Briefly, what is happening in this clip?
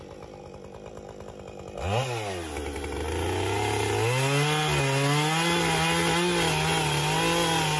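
Husqvarna two-stroke chainsaw cutting into a wooden log.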